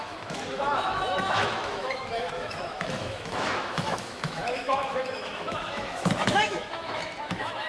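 Football being kicked and bouncing on a sports-hall floor, sharp knocks that echo in the large hall, among shouts from players and spectators. The loudest knocks come about six seconds in.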